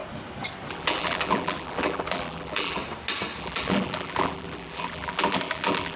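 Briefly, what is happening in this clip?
Metal hand tools clicking and knocking: a socket ratchet and spanner working the air filter housing's through-bolt, which spins in its hole.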